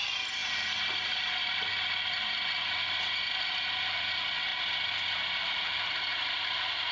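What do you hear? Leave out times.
Dynamic balancing machine spinning a Ducati M900 crankshaft and flywheel on its belt drive for a balance measurement.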